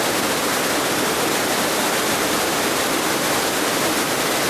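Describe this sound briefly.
Waterfall pouring over rock ledges into a creek: a steady, even rush of falling water heard from close below, unchanging throughout.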